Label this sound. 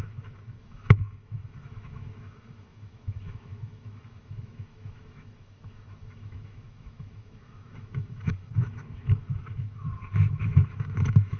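dirt bike engine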